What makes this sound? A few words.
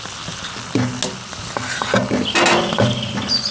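handling noise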